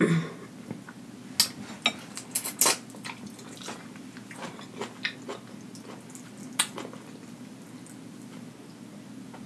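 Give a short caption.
Close-miked chewing and wet mouth smacks while eating sauce-drenched rotisserie chicken.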